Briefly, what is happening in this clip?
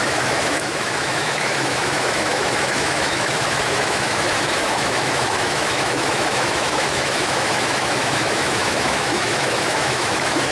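A stream running steadily over rocks.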